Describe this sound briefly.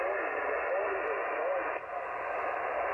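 Single-sideband voice of a distant station coming through an HF transceiver's speaker, weak and buried in steady band hiss, as the signal fades down.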